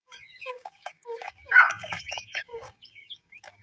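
Francolin hen and chicks calling: a quick run of short clucks and chirps at differing pitches, with a louder, rougher burst just under two seconds in.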